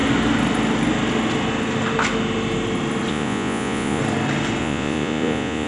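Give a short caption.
Flexideck seam-cover molding machine running, a steady mechanical hum with a couple of faint clicks.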